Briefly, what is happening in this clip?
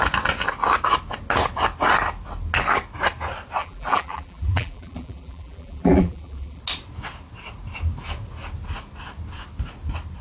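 Pressed makeup highlighter powder being scraped and crumbled out of its palette pans with a thin tool: a fast run of short, dry scratching strokes.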